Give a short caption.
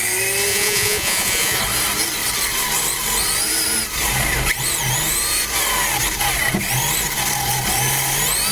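RC touring cars racing on a track, their motors whining up and down in pitch over and over as they accelerate and slow through the corners, with several cars heard at once over a steady rushing noise from the car carrying the camera.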